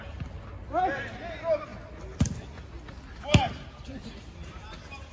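Two sharp thuds of a football being struck during play on an artificial-turf pitch, about a second apart, the second the louder, with players shouting around them.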